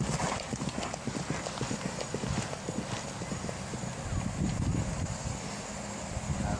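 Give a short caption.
Hoofbeats of a cantering horse on grass turf.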